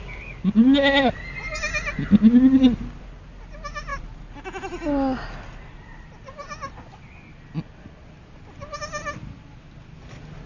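Goats bleating: a series of about eight short calls, each rising then falling in pitch, a second or two apart, from a doe in labour and her newborn kids.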